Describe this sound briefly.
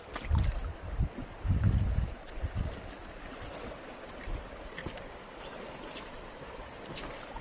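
A shallow, stony river riffle running, a steady rush of water over stones.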